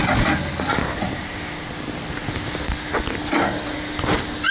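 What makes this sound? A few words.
canary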